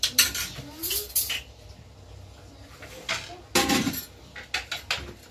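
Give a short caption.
Ceramic plates clinking and a metal ladle knocking against a steel pot as rice is served out and plates are handled and stacked. The clinks and knocks are irregular.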